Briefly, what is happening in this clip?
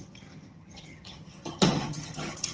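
Packing tape on a cardboard box being slit with a small knife: a run of short scraping and tearing noises.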